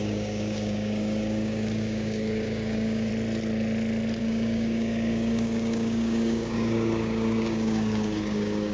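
Walk-behind lawn mower's small engine running steadily while cutting grass, with a brief dip in loudness near the end.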